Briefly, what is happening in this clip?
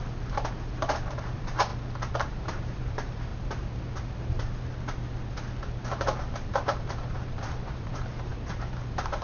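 A steady run of light clicks and taps as small juggling balls land in one hand and a Gigaminx puzzle's plastic layers are twisted.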